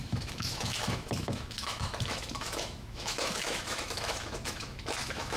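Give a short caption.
Irregular rustling and crinkling with scattered sharp clicks and taps, like objects being handled.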